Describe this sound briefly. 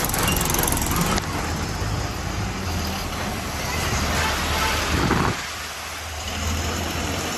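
Ride noise heard from inside a moving city bus: the engine running with a steady low rumble under road and tyre noise, and busy street traffic outside.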